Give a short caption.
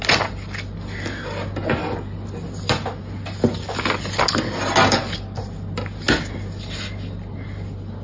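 Sheet of printer paper being torn by hand along a steel ruler for a rough, rustic edge, with paper rustling and crinkling in a series of short tears and handling noises.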